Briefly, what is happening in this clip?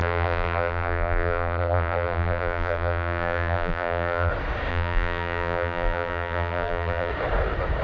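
Bombardier BD-700-1A10 business jet's twin Rolls-Royce BR710 turbofans running at takeoff power through the takeoff roll, lift-off and climb-out.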